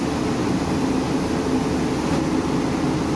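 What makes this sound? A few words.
locomotive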